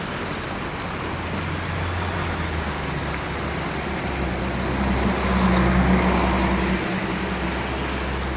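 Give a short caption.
Road traffic passing through a city square, a steady hum of cars.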